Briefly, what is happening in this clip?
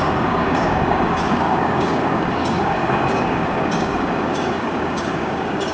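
Diesel passenger railcar running away down the line, its engine and wheel noise slowly fading.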